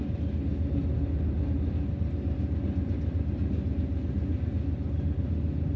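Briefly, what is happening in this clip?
BB 60000 diesel locomotive running steadily along the track, heard from its cab: a continuous engine drone with rumble from the running gear.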